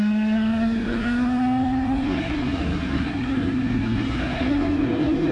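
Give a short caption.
A 2017 BMW S1000RR's inline-four engine with an Akrapovic exhaust, heard on board at track speed over wind rush.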